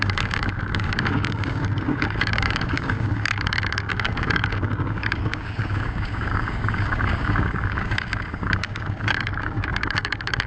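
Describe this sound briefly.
Mountain bike rolling fast down a loose gravel trail: a continuous rumble of tyres on stones with dense, irregular rattling from the bike, and wind buffeting the bike-mounted camera's microphone.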